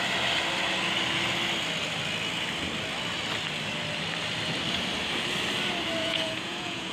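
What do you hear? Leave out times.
JCB backhoe loader's diesel engine working under load, its pitch rising and falling as the machine drives and digs its front bucket into sand.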